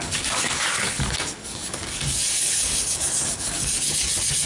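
Hands rubbing and sliding cardstock against a paper grid sheet, pressing it flat: a dry papery swishing that turns into quick repeated strokes, about five a second, in the last couple of seconds.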